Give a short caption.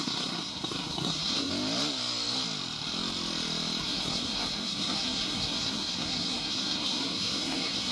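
Honda CRF250X enduro bike's single-cylinder four-stroke engine running under way on a dirt track.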